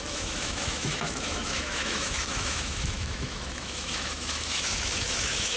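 Gloved hands scraping mashed boiled potato out of a steel bowl onto a large metal plate: a steady crackly rustle of plastic gloves and mash, with a few light clicks of metal on metal, the loudest near the end.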